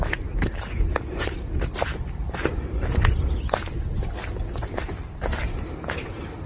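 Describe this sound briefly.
Footsteps on wet wood-chip mulch from a draft horse and the people walking around it.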